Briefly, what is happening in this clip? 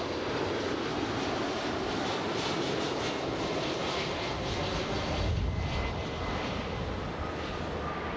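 Boeing 767-300ER airliner with General Electric CF6-80C2 turbofans on landing approach, passing close by.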